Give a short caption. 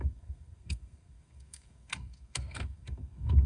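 Hand ratchet clicking as it snugs down the two bolts of a steering wheel puller, in several runs of rapid clicks separated by short pauses.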